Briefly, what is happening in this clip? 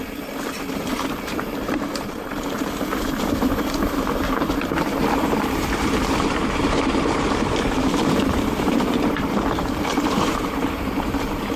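Mountain bike rolling down a rough singletrack: tyres on dirt, stones and dry leaves, with a constant rattle and many small knocks from the bike over the bumps.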